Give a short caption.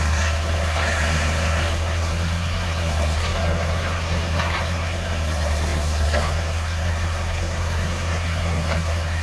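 Wheeled excavator's diesel engine running steadily while its bucket knocks down brick walls, with several crashes and clatters of falling masonry and rubble.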